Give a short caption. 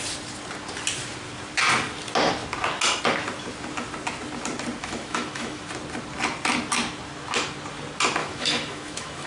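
Clicks, taps and knocks of a screwdriver and plastic parts being handled on a steel workbench while working on an electric wire-rope hoist's wiring box and pendant control.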